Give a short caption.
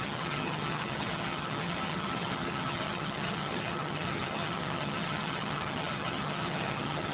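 Paper bag tube forming machine running at a steady pace: a continuous even mechanical noise with a thin steady whine through it.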